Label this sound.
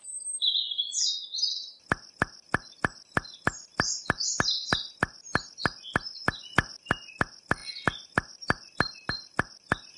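birds and water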